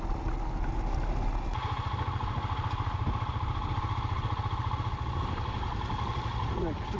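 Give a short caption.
Royal Enfield motorcycle engine running steadily under way, with a low pulsing exhaust rumble and wind noise on the handlebar-mounted camera's microphone.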